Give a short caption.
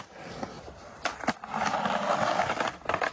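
Skateboard in action: a few sharp clacks of the board striking the ground.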